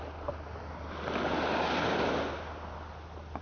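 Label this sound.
waves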